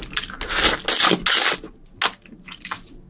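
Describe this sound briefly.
Close-miked eating of spicy marinated raw blue crab: a quick run of wet, sticky smacks, crackles and crunches of soft shell.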